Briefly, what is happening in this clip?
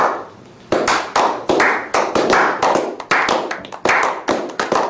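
A slow clap.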